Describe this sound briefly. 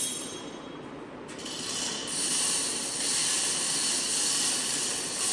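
Compressed air hissing loudly in two long spells.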